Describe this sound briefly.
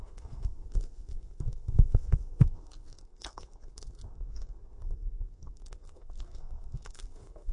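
Boston Terrier puppy chewing and biting on a black corded object: irregular sharp clicks of teeth with low thumps as the object is knocked about.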